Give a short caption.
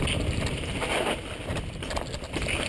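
Mountain bike descending a granite rock garden onto dirt singletrack: tyres rolling and skittering over rock and gravel, with frequent sharp clatters and knocks from the bike over the rocks.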